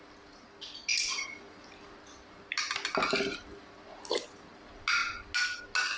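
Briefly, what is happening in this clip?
Metal spoon clinking and scraping against a small ceramic bowl while eating.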